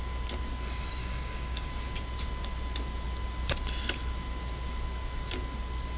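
Scattered short clicks from a computer mouse and keyboard, one sharper click a little past halfway, over a faint steady electrical hum with a thin high whine.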